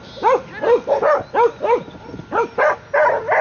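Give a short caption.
A dog barking rapidly and repeatedly.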